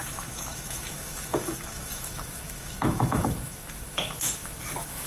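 Wooden spoon stirring a pot of steaming chicken noodle soup, with a few soft knocks against the pot and a quick cluster of them about three seconds in, then a sharp click a little after four seconds.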